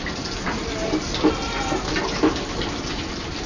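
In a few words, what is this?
rooster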